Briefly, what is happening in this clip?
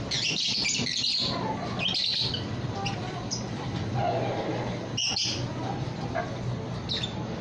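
Lovebirds giving shrill chirps and squawks in a few short bursts.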